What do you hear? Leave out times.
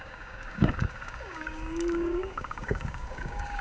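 Underwater sound: a steady crackle of small clicks.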